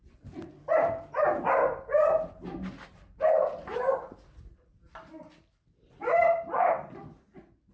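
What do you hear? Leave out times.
A dog barking in repeated bouts of several quick barks each, with short pauses between bouts.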